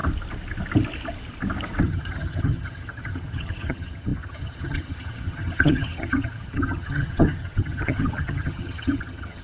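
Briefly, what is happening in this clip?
Paddling a Wilderness Systems Ride 135 sit-on-top fishing kayak: double-bladed paddle strokes splashing and dripping, with water moving along the hull.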